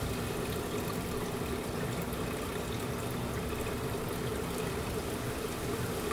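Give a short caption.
Maytag top-loading washer running in its spin cycle, heard from underneath: a steady motor hum with water rushing through the belt-driven drain pump as it pumps out.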